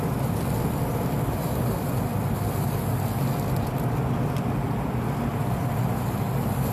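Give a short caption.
Pellet grill's fan running with a steady low hum, with a few faint clicks of handling at the grill.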